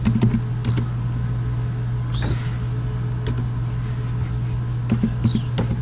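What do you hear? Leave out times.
Computer keyboard typing.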